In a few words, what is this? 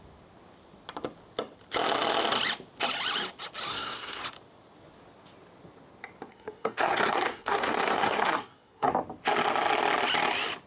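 ratchet strap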